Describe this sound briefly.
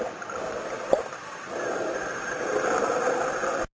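Muffled underwater noise picked up by a camera held below the surface while snorkelling.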